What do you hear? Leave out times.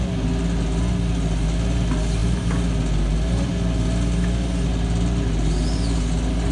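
Doosan DX140W wheeled excavator's diesel engine running steadily as it digs, with a few faint knocks.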